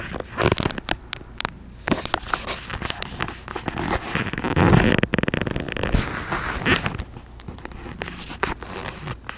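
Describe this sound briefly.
Handling noise from a phone being moved and repositioned against clothing and blankets.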